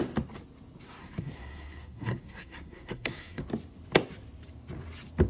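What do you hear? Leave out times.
Hand work under the hood: irregular knocks and clicks of plastic trim and tools being handled.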